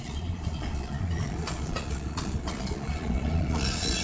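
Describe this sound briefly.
Freight train of empty open-top cars rolling past close by: heavy rumble with steady clicking and clanking of wheels over the rails.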